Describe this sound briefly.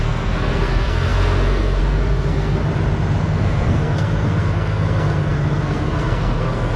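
Semi truck's diesel engine running, rising and falling in pitch as the truck is manoeuvred into a parking spot.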